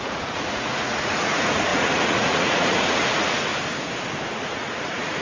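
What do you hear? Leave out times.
Ocean surf, waves breaking and washing up the beach in slow surges that swell and fade several times.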